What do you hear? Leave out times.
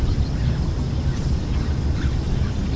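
Steady low outdoor rumble.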